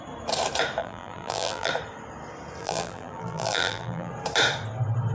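Kitchen knife chopping roasted onion on a wooden chopping board: a slow run of single knife strikes on the board, about one a second.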